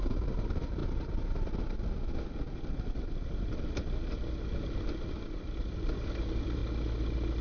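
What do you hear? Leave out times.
Flexwing microlight's engine and propeller running at low power through the final approach, touchdown and landing roll, with heavy wind noise on the open-cockpit microphone.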